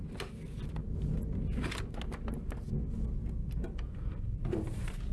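Paper mail being handled: envelopes shuffled and rustled, with scattered small clicks and knocks over a low steady rumble.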